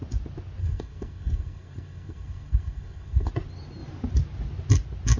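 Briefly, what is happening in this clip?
Pen writing on paper, faint: the tip scratching and ticking as strokes begin and lift.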